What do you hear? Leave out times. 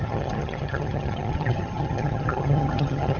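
Scuba regulator breathing underwater.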